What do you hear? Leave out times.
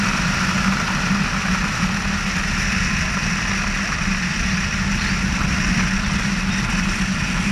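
Piper PA-18-150 Super Cub floatplane's four-cylinder Lycoming engine running steadily on a low approach over water.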